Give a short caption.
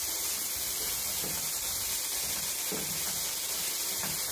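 Diced food sizzling in oil in a frying pan as it is stir-fried: a steady hiss throughout.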